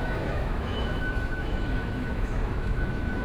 中山區成功里, Taipei City - Walk to MRT station
Walk to MRT station, Traffic Sound
Please turn up the volume
Binaural recordings, Zoom H4n+ Soundman OKM II
Taipei City, Taiwan, 16 February 2014, 19:18